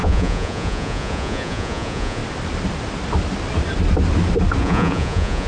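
Wind rumbling on the microphone over light sea-water noise around a plastic fishing kayak, with a few short light knocks, one about a third of half a second in and a cluster around three and a half to four and a half seconds in.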